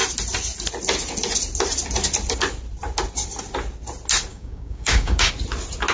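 Irregular small clicks and taps of a T27 Torx driver turning out the screws that hold a leaf blower's plastic handle, with two sharper clicks a little past halfway.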